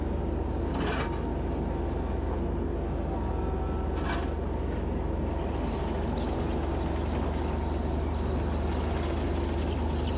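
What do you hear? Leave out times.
Bobcat E26 mini excavator running steadily.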